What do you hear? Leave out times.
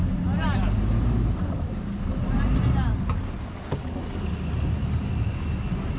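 Twin Suzuki outboard motors running in gear and churning the water while the boat sits stuck on a sandbar.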